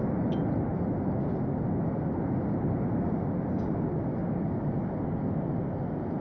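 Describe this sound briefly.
Volcanic fissure vent fountaining lava, giving a steady, deep rushing noise without pause.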